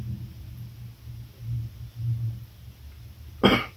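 A man clears his throat once with a short, sharp cough near the end, his mouth burning from scorpion-pepper heat.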